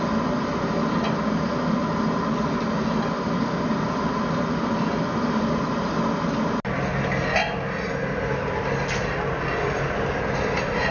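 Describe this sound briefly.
Steady noise of a large stove burning under a wide kadhai of buffalo milk simmering down for kalakand.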